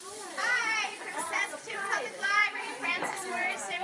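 Several children talking and calling out at once, their high voices overlapping.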